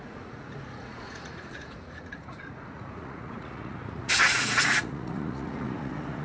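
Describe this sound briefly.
Street traffic going past.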